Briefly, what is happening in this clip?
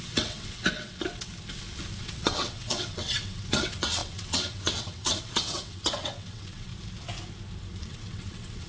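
Chopped onions sizzling in hot oil in a wok, with a metal slotted spatula scraping and knocking against the pan as they are stir-fried.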